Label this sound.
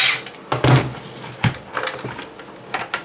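cordless drill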